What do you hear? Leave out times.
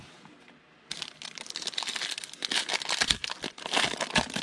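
Packaging of a 2020 Panini Chronicles football trading card box being handled and opened, with scattered crackles and rustles.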